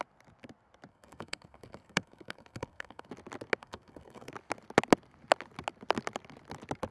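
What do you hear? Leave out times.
Footballs being kicked back and forth in a passing drill.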